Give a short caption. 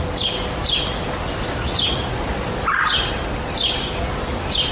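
Male red-bellied woodpecker calling.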